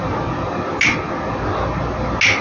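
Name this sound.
finger snap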